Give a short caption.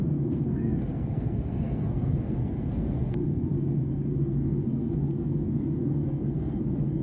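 Steady cabin noise of a Ryanair Boeing 737 in flight: the low drone of the engines and airflow with a strong, even hum, unchanging throughout.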